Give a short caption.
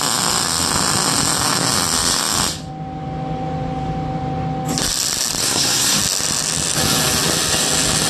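Wire-feed welding arc crackling steadily as beads are laid on steel frame rails.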